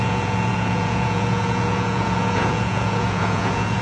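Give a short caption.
Tracked excavator's diesel engine running steadily as the machine works, with whining tones that come and go and a few brief knocks.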